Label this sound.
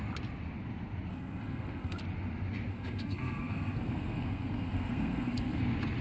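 screwdriver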